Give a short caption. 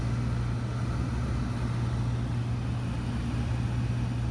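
Light propeller aircraft's piston engine and propeller droning steadily in cruise, heard from inside the cabin.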